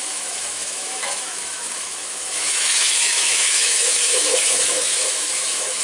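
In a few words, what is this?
frying meat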